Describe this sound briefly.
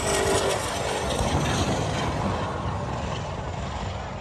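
Drag racing cars accelerating hard down the strip, their engines climbing in pitch as they pull away and fade, in three separate passes cut one after another.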